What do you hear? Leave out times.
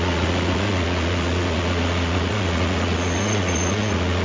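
DE10 diesel-hydraulic locomotive pulling away with its coaches.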